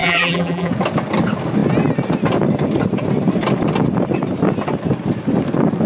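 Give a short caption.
Young children squealing and laughing on a bumpy ride, over the steady rumble and rattle of a tractor-pulled barrel train rolling across dirt.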